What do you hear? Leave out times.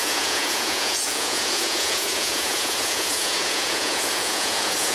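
A mixed freight train's cars rolling steadily past: steel wheels running on the rail in a loud, even rumble, with occasional clacks.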